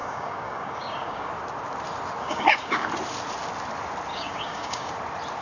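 A Coton de Tulear puppy gives a short, high bark about halfway through, then a second, fainter one, over a steady background hiss.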